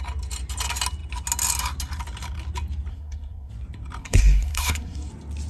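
Pliers working the small coiled governor spring of a Briggs & Stratton engine: light metallic clicking and rustling, then one sharp snap about four seconds in as the spring wire is cut short, followed by a couple of smaller clicks.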